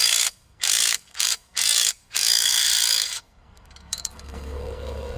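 Cordless impact wrench hammering in five short bursts, the last about a second long, driving nuts onto the studs that hold a turbo to its exhaust manifold. A low rumble builds near the end.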